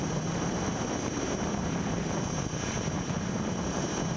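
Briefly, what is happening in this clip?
Align T-Rex 600 ESP electric RC helicopter in flight, heard from a camera mounted on its own frame: the drive and rotor make a steady, high whine.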